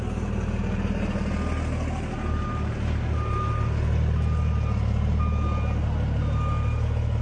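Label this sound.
truck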